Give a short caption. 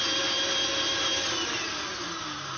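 Electric kitchen blender blending a milk-and-banana protein shake with ice.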